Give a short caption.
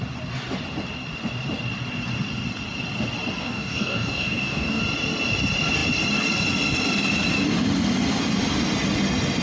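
Great Northern Class 717 electric multiple unit arriving along the platform. Its wheels rumble on the rails and a steady high whine from its electric traction equipment sounds over them.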